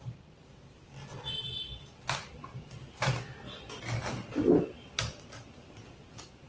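Scissors stabbing and snipping into the green husk of a tender coconut: a series of irregular short crunching clicks and snips, with one louder, duller knock about two-thirds of the way through.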